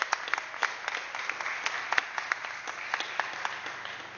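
Audience applauding, the claps thinning out and fading away toward the end.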